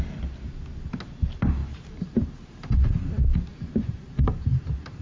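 Microphone handling noise: irregular low thumps and sharp knocks as table microphones are picked up and moved.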